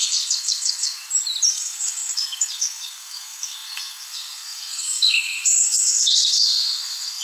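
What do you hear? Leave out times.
Songbird singing.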